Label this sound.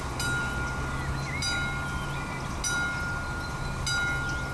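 crossing bell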